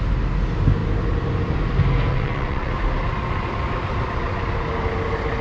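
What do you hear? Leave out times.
Steady low rumble of motor traffic, with a faint engine hum.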